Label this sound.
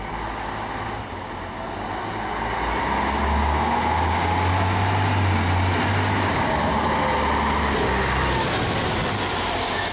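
fire engine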